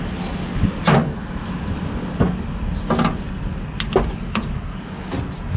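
Scattered metal knocks and clinks of tools and parts as the filter is taken out of a truck's hydraulic oil tank: about seven over the few seconds, the loudest a ringing knock about a second in, over a steady low hum.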